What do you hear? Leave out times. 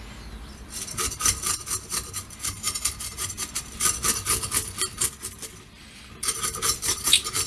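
A small knife scraping the scales off a kisu (Japanese whiting) on a wooden cutting board.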